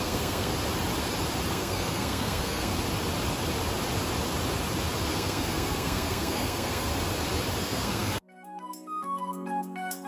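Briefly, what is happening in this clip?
Yoro Falls, a tall waterfall, pouring down: a loud, steady, unbroken rush of falling water.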